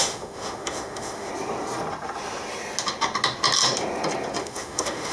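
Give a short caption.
Steel boring-head parts and Allen cap screws being handled and fitted together by hand: scattered light clicks and metal-on-metal clinks over soft rubbing and handling noise.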